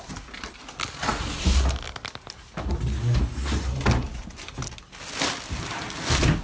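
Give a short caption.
A cardboard TV box and its plastic wrapping being handled: rustling and crinkling, with several dull bumps.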